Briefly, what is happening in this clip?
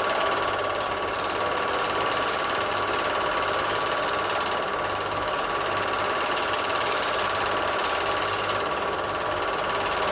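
Film projector running, a steady mechanical whir with a slow, regular low pulse.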